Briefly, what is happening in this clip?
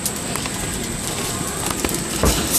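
Two short knocks.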